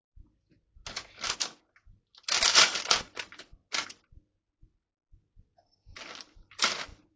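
Plastic baby-wipes packet and wipes crinkling and rustling as wipes are pulled out to clean glue off a hot covering iron, in three spells, the loudest about two and a half seconds in. Faint low knocks about twice a second run underneath.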